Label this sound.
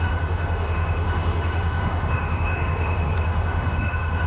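diesel locomotive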